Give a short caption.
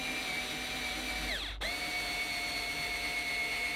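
Workzone 18V cordless drill motor boring a 6–7 mm bit into a thick block of wood.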